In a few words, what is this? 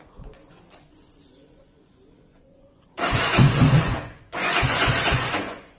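motorcycle engine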